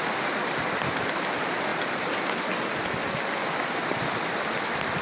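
Steady hiss of rain falling on rainforest foliage, with a few faint ticks of drops and some low thumps near the end.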